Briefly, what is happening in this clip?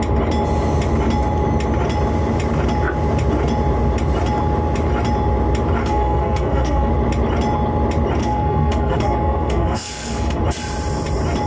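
Train running along the track, heard from the front of the train.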